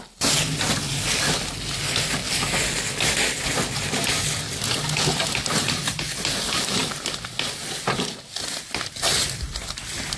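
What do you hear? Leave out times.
Dry branches, twigs and leaves rustling, snapping and crackling as they are piled into a metal fire grill, with handfuls of dry grass stuffed in among them.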